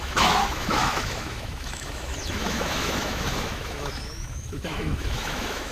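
Sailboat's bow wave rushing and splashing as pilot whales ride close under the bow, with wind buffeting the microphone. Two louder splashing rushes come about half a second and half a second in.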